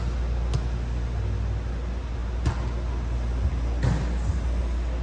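Steady low mechanical hum filling a sports hall, broken by four short, sharp smacks or knocks.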